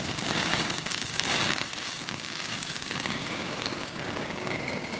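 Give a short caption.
Beef burger patty sizzling on a hot stone slab over a wood fire, with the fire crackling.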